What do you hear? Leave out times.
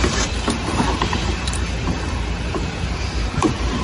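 A wooden ship's-wheel steering rig with a rope drum being turned, winding the rudder line.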